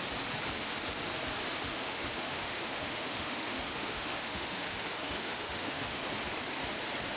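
Waterfall rushing over rock: a steady, unbroken noise of falling water.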